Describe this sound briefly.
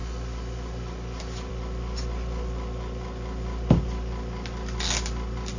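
Kitchen knife cutting through a raw butternut squash's thick, hard skin.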